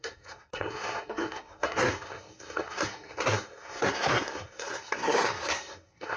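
Cardboard toy box with a plastic window being opened by hand: irregular scraping, rustling and small knocks of the packaging as the lid and tray are worked loose. It starts about a second in and pauses briefly near the end.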